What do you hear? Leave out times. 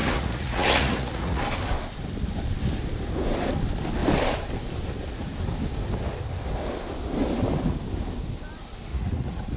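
Wind buffeting an action camera's microphone during a fast downhill run on a groomed ski slope, a loud steady rush with short surges. Underneath is the hiss and scrape of the rider sliding over packed snow.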